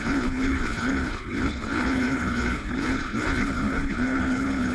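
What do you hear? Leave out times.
Honda CR500 two-stroke single-cylinder dirt bike engine running under riding load, the throttle opening and closing so the pitch keeps rising and falling.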